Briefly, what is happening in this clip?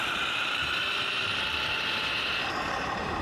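Reversing beeper from an RC scale model truck's sound module.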